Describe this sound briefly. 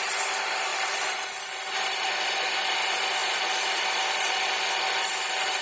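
Wood lathe running while a hand chisel scrapes and cuts the spinning wooden goblet: a steady rasping of tool on wood over the lathe's constant hum.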